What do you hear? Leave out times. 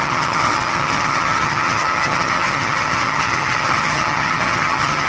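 Wind and road noise on a moving vehicle's onboard camera.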